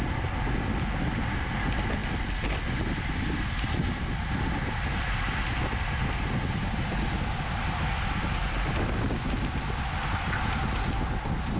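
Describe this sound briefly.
Wind rushing over a racing bicycle's camera microphone at about 30 to 33 mph: a steady, deep rush that does not let up.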